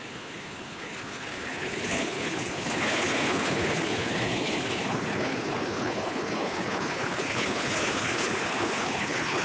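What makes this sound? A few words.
sea waves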